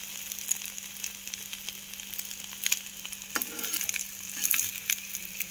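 Egg omelette frying in hot oil in a pan: a steady sizzle with scattered sharp pops and crackles, as its second side cooks after being flipped.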